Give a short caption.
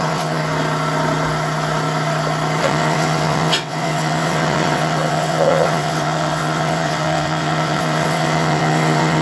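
Red Black+Decker countertop blender running on its low setting, blending papaya, crushed ice and milk into juice.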